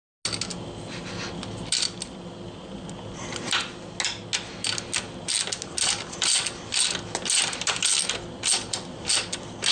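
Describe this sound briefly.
Hand socket ratchet clicking in quick back-and-forth strokes as it turns a bolt on a clutch slave cylinder.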